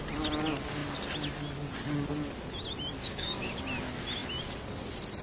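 Poppy bee buzzing in short bouts around its nest burrow, a low hum that starts and stops, with faint bird chirps behind. A hiss swells near the end.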